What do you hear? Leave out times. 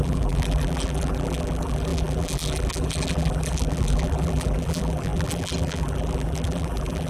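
Small clicks and rattles of the plastic and metal parts of a Suzuki GSX-R600 fuel pump assembly being handled and fitted together by gloved hands.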